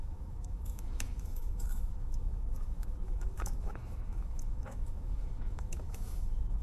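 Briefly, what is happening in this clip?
Scattered small clicks and taps as flex cable connectors are pressed onto an iPhone 11 Pro Max's logic board, over a steady low rumble.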